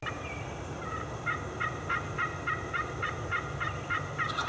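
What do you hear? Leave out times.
Turkey yelps played on a friction pot call worked with a wooden striker.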